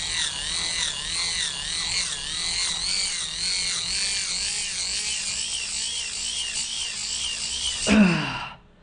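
Microwave turntable synchronous motor hand-cranked at full speed through its reduction gears as a generator, making a high whine that rises and falls about twice a second with each turn of the crank. It is being driven as hard as possible for a maximum-current test. Near the end the whine glides down and stops as the cranking ends.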